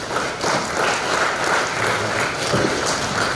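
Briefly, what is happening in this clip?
Congregation applauding.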